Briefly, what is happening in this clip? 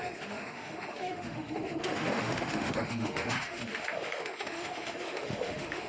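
Domestic pigeons cooing steadily.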